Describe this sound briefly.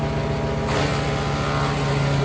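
Small gasoline engine of a wood chipper running steadily at full throttle, with short crackling bursts now and then as branches are fed in and chipped.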